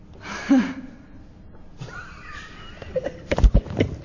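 People laughing helplessly in short vocal bursts, a sharp one about half a second in and more from about two seconds on, with several thumps against a desk near the end.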